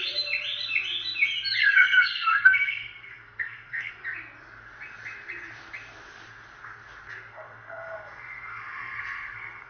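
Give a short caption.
Busy high chirping and squeaking calls in fast runs of short repeated notes.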